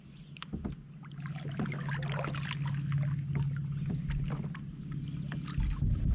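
Kayak paddle strokes splashing and dripping in calm water over a low steady hum, then a few loud knocks about five and a half seconds in as the paddle is set down across the kayak.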